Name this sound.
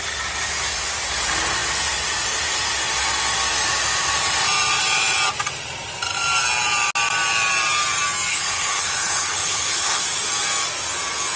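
power tool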